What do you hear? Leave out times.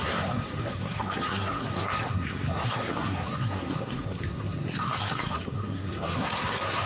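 Shallow lake water lapping and trickling around a wading fisherman, with small irregular splashes and drips as he gathers up his wet cast net.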